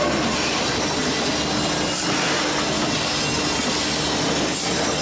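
Four-side-sealing vertical packaging machine running: a loud, steady mechanical noise with a low hum under it.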